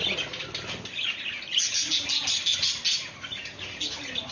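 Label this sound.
budgerigar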